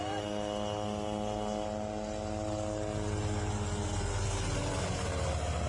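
Small light helicopter flying low overhead: rotor beat and turbine hum with a steady whine that drifts slightly lower in pitch and grows louder as it comes closer.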